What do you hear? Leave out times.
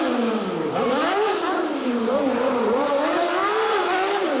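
Competition car's engine revving hard and pulling its pitch up and down again and again as it is driven in skids around a cone course.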